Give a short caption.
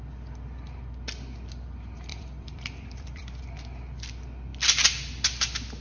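Small candy-coated chocolates rattling and clicking inside a plastic bottle as it is handled and shaken.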